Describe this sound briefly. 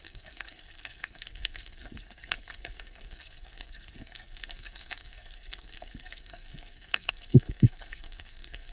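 Underwater crackling and clicking over a rocky reef, with short grunts made in a spearfishing diver's throat to lure fish.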